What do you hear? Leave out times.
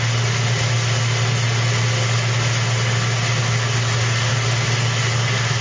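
Rice-polishing machine running with a steady low hum, polished white rice pouring continuously from its chute into the stainless-steel outlet hopper with a constant dense hiss.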